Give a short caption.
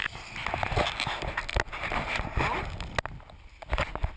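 An action camera being handled, with rustling, bumps and sharp knocks against the housing and glove or jacket, over crunching and scraping snow.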